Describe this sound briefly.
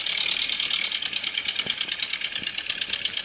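Engine of a Willys Rural utility vehicle running steadily as it drives slowly over sandy streets, heard from on board, with a regular pulsing beat.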